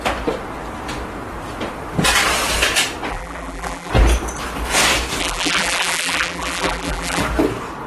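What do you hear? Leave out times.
Scattered knocks, scrapes and rustles from someone moving about off to one side while fetching and handling a cardboard box of books.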